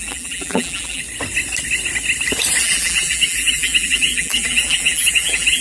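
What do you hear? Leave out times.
Insects chirping rapidly and evenly, with a steady high buzz behind them. A few sharp knocks and clicks break in.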